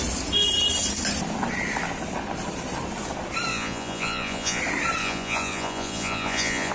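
A metal spoon clinks against a steel pot of milk as it is stirred, loudest about half a second in. From about halfway on, a bird gives a run of short rising-and-falling chirps.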